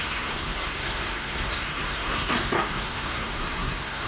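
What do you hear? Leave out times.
Oil sizzling steadily in an aluminium pot with fried onions, green chillies and freshly added tomato slices.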